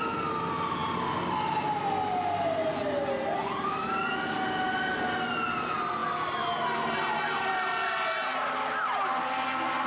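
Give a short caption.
Fire engine siren heard from inside the cab, wailing in long cycles: a quick rise in pitch.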